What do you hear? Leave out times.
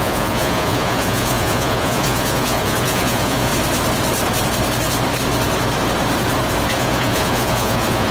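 Paintbrush dabbing and brushing wet plaster onto a cloth-covered sculpture: faint soft strokes and small clicks scattered throughout, over a steady low hum.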